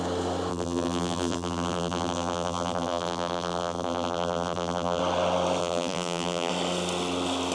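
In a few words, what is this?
lawn mower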